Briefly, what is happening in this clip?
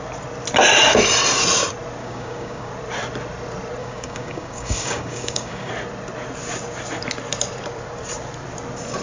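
Small handling noises at a table.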